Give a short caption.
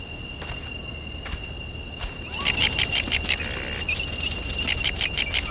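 Outdoor nature ambience of birds: a regular series of short high chirps over a steady high tone.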